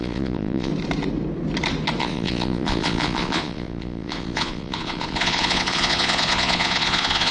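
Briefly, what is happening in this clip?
Battery-operated walking cow toy: a few separate plastic clicks as it is handled.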